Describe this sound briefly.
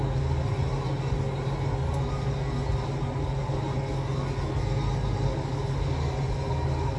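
Steady low mechanical hum with a few faint held tones above it.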